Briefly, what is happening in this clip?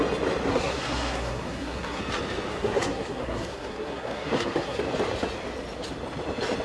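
Passenger cars of a steam-hauled excursion train rolling past at track speed, a steady rumble of steel wheels on rail with repeated clicks over the rail joints.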